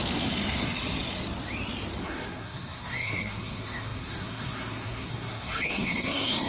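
Radio-controlled trucks' electric motors whining faintly and intermittently, the pitch rising and falling with the throttle. There are a few short whines, clustered near the end.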